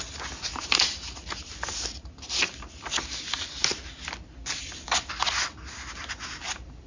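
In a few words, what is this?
paper pages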